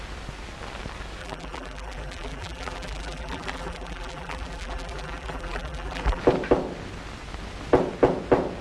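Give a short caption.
Knocking on a door: three quick knocks.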